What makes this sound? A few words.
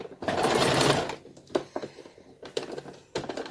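sewing machine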